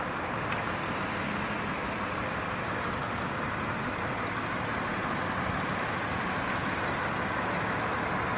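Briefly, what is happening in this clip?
Steady running noise of the diesel engines of truck-mounted mobile cranes holding a steel rafter on a lift, an even mechanical hum without distinct knocks or changes.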